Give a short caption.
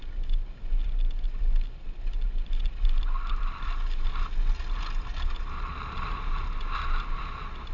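Mountain bike ridden down a rough dirt trail, recorded from a helmet-mounted camera: wind rumbling on the microphone, with rattles and knocks from the bike and tyres over the bumps.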